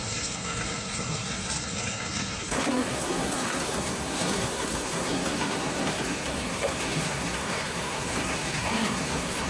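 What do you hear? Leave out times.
Heavy rain mixed with hail pelting a small concrete courtyard.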